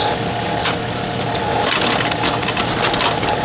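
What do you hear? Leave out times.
John Deere 2038R compact tractor's three-cylinder diesel running steadily while its backhoe digs out a stump, with frequent sharp knocks and clanks from the bucket working through roots and dirt.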